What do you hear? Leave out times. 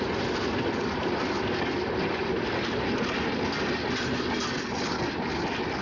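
Bangladesh Railway intercity passenger coaches running past close by: a steady, loud noise of steel wheels on the rails.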